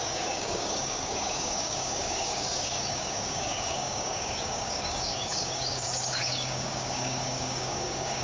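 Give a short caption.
Steady drone of insects in two unbroken high pitches, with a few short bird chirps.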